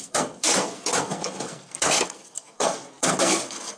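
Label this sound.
microwave oven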